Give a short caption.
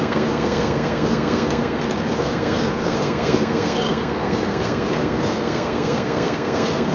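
Paint roller on an extension pole rolling wet screen paint back and forth over a flat board: a continuous rubbing, with a steady low hum underneath.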